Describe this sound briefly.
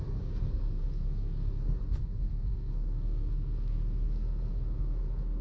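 Steady low rumble of a car driving along a paved road, engine and tyre noise heard from inside the car, with a few faint clicks.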